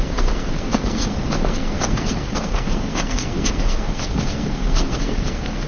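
Pen scratching on paper in quick, short strokes as arrows are drawn, faint. There is a soft low bump near the end.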